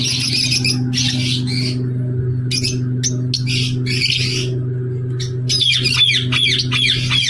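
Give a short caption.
Caged lovebirds chattering and squawking in a dense, shrill, continuous stream over a steady low hum.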